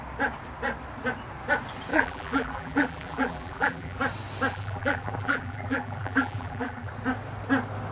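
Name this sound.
pheasant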